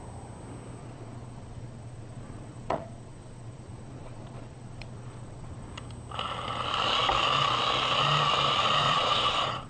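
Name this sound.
megger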